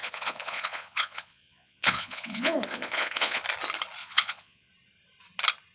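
Coloring utensils clattering against each other and the wire-mesh pencil cup they are rummaged through, in two spells of dense rattling, the second stopping about three-quarters of the way in, with one short click near the end.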